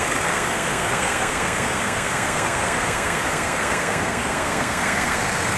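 Loud, steady rush of a rocky mountain stream running over boulders and small cascades, white water tumbling.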